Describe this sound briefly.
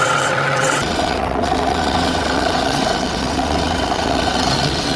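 Wood lathe motor spinning up.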